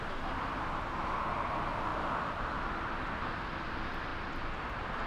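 Airbus A380-841's four Rolls-Royce Trent 900 jet engines at takeoff thrust as the airliner climbs away after liftoff: a steady rush of jet noise that swells slightly about two seconds in.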